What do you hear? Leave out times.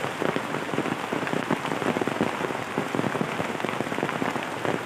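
Steady rain falling on trees and the ground.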